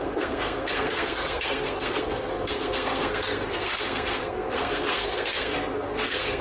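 Cat claws scratching and scrabbling at a cardboard scratching house in short, irregular rasps, with a dull bump near the end.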